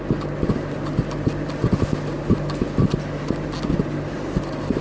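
Light, irregular taps, about three or four a second: fingertips dabbing liquid foundation onto the face.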